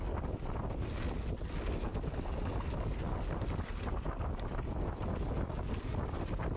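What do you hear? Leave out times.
Wind rushing over an action camera's microphone on a mountain bike ride down a dirt trail.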